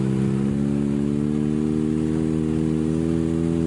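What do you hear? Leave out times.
Kawasaki ZX-25R's 250 cc inline-four idling through a custom header and Akrapovic carbon slip-on muffler.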